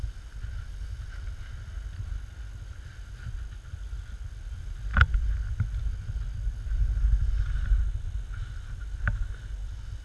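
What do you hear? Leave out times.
Snowboard sliding and scraping over packed snow, a steady low rumble mixed with wind on the microphone, with a few sharp clicks or knocks.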